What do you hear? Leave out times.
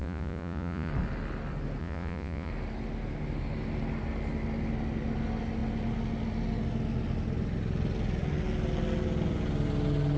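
Police helicopter circling overhead.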